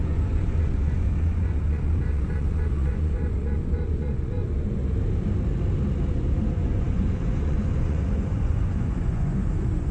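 Diesel tractors driving past one after another in a road convoy, their engines making a loud, steady low rumble that is heaviest as the first tractor goes by.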